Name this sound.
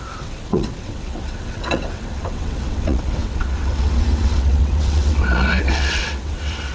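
spanner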